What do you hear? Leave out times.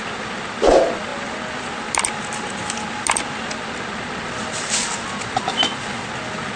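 Scissors cutting craft paper.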